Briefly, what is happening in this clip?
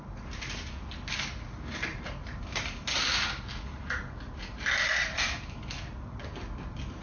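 Clinks, knocks and short rattles of a drinking glass, a water-filter pitcher and a vitamin bottle being handled on a desk.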